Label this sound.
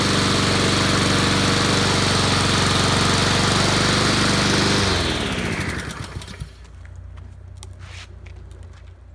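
lawn mower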